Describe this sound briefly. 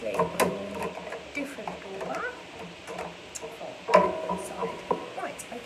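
Indistinct voices talking, with scattered light clicks and taps as craft materials are handled.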